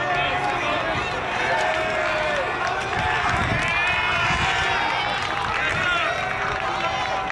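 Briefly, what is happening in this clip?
Several voices calling and chattering at once from around a baseball field, players and spectators.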